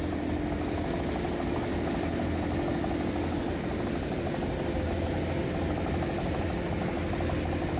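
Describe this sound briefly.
Tracked rice combine harvester's diesel engine running steadily: a continuous low hum with a few steady tones above it.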